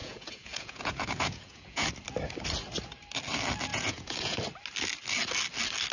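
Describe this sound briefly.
Crisp cracking and tearing with dry rustling: young bamboo shoots being snapped and broken off by hand, their crispness showing in the sharp cracks.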